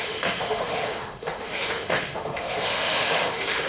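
Home gym cable machine clicking and clinking several times as its fly arms swing and the weight stack moves, with breathing.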